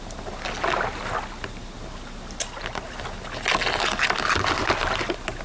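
Handling noise as small plastic toy figures are picked up and moved across a diorama set of rocks and moss: a few scattered clicks, then a denser patch of rustling and tapping in the last two seconds.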